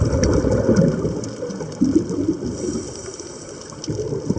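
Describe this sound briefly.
Scuba diver breathing underwater through a regulator: a short hiss on each inhale.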